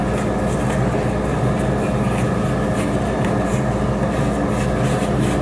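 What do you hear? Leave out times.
Soft rubbing and rustling of floured hands rolling a ball of bread dough between the palms, over a steady low electrical hum.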